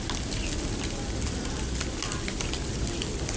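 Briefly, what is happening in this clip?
Snow sounds.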